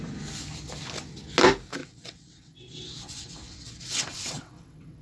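Sheet of paper being handled and shifted on a desk, rustling, with one sharp tap about one and a half seconds in and a shorter rustle about four seconds in.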